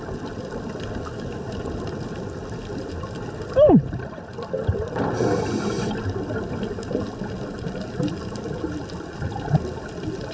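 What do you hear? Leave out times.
Underwater sound heard through an action-camera housing: a steady muffled rush of water with bubbling and gurgling.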